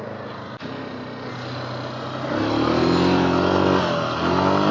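Yamaha Grizzly 350 quad's single-cylinder four-stroke engine running at low throttle, then revving up about halfway through, easing off briefly near the end and pulling again.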